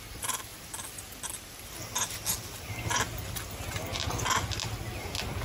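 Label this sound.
clicks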